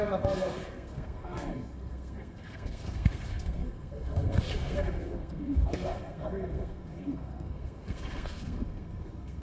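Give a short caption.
Ringside sound of a live boxing bout.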